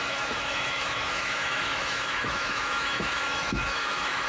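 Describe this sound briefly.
Handheld electric heat gun running, its fan blowing a steady hiss with a faint whine in it while it heats vinyl upholstery to soften it. A few soft low knocks come and go under the hiss.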